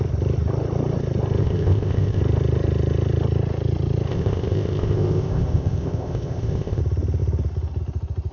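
Motorcycle engine running steadily under way up a steep road. About five and a half seconds in, the engine note drops, and near the end it settles into a slower, evenly pulsing beat as the throttle eases off.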